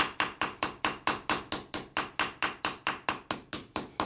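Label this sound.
hammer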